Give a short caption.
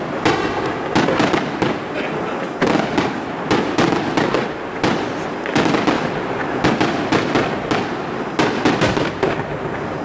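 Fireworks display.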